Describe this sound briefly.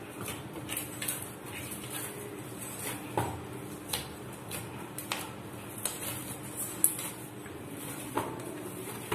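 Soft flour dough being kneaded by hand in a stainless-steel plate. Uneven light knocks and clinks come as the plate shifts and is pressed against the stone counter, over a faint steady hum.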